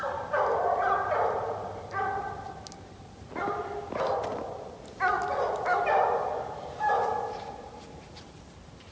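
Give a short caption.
A pack of hunting hounds baying together as they run a bobcat on its track, many voices overlapping. The chorus swells and drops back several times as the chase moves.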